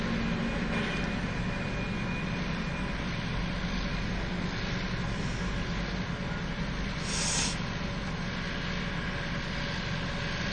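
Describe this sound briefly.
A car running, heard from inside the cabin: a steady low rumble of engine and road noise.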